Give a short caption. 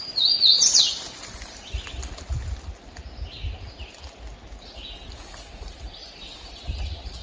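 Forest birds calling.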